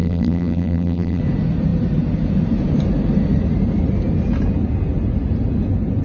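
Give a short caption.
Airbus A320 cabin noise heard from a window seat over the wing: a steady low rumble of the jet engines and the wheels on the runway.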